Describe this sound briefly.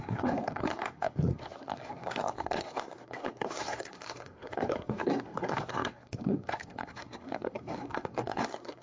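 Plastic wrapping of a trading-card box and its foil packs crinkling and tearing as they are opened, with a stack of cards handled.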